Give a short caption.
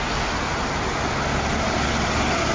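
Busy road traffic with double-decker buses running past.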